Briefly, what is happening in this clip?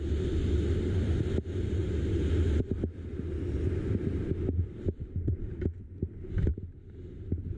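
Wind rushing over the camera microphone and skis running over packed snow on a fast downhill run.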